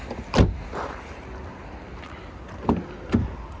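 A 2012 Vauxhall Astra hatchback's tailgate is pushed down and slams shut with a loud thud about half a second in. Near the end come two sharp clicks as a rear passenger door is unlatched and opened.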